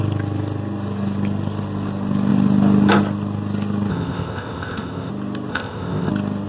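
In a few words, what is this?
fabric handling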